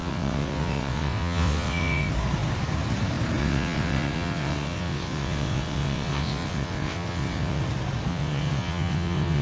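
Busy street traffic, mostly motorcycle engines running together in a jam, as a steady dense rumble.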